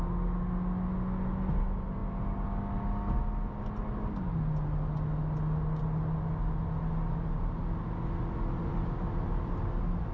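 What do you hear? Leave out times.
Seat Ateca's 1.5 EcoTSI four-cylinder petrol engine under full-throttle acceleration, heard from inside the cabin. The revs climb and drop back at four upshifts of the seven-speed automatic, each gear held longer than the last, over steady tyre and road noise.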